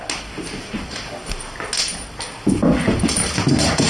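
Small dogs play-fighting over a toy: scattered scuffling sounds, then a run of loud, rapid dog yaps and growls from about two-thirds of the way in.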